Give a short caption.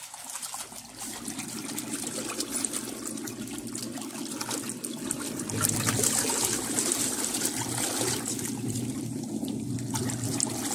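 Dako 4 kg tanquinho (small top-loading washer) agitating soapy water and clothes with its fast-spinning pulsator: a steady motor hum under continuous sloshing and splashing.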